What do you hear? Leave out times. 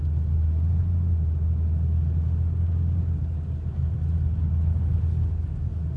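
Car driving along a snow-covered road, heard inside the cabin: a steady low drone of engine and tyres that shifts slightly in pitch a few times, with a few faint clicks.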